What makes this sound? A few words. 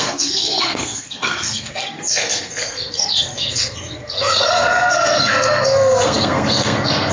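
rooster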